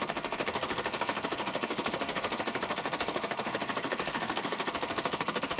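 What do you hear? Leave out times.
A 7.62 mm HK21E machine gun firing one long uninterrupted automatic burst, a fast and perfectly even stream of shots. It is sustained fire of a 500-round run with no stoppage.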